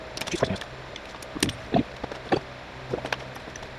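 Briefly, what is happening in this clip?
Light metallic clicks and clinks of snap-ring pliers and a screwdriver working a snap ring on an E153 transaxle shaft.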